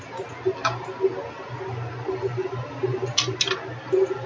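Computer mouse clicking: a single sharp click about a second in and two quick clicks near the end, over a low steady hum.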